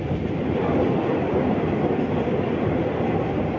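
Passenger train running along the rails, heard from inside a carriage: a steady rumble of wheels on track that swells a little from about half a second in as the train crosses a steel truss bridge.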